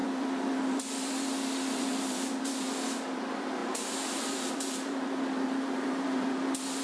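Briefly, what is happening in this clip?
Gravity-feed paint spray gun hissing in repeated on-and-off bursts as the trigger is pulled for each pass, spraying paint onto metal trim moldings. A steady low hum runs underneath.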